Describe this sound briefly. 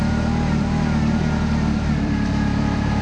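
Kawasaki Teryx4 side-by-side's V-twin engine running under load, heard from inside the cab.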